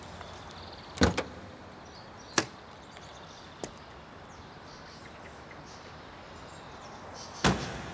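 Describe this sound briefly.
A handful of sharp knocks over a faint steady background noise.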